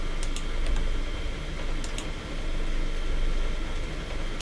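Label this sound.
computer mouse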